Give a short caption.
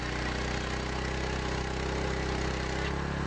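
Large circular saw bench running steadily while ripping a santol-wood plank into boards: a constant machine hum under the blade's cutting noise.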